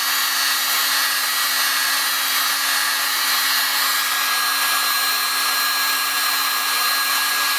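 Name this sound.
heat gun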